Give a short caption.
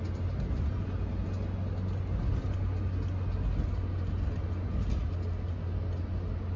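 Steady road and engine noise inside a car's cabin while driving at highway speed: an even low rumble.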